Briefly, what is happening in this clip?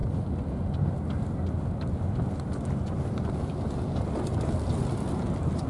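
Steady low outdoor rumble, with faint, irregular small clicks scattered over it.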